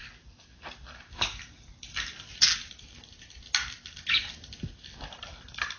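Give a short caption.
Light scattered clicks and taps of small parts being handled: guitar potentiometers being fitted one at a time into a pot-spacing plate and set level.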